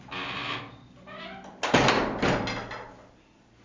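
A metal-framed glass door swinging shut: a rush of noise, a short rising squeak from the door, then a loud bang as it closes about two seconds in, with a second knock just after, dying away within about a second.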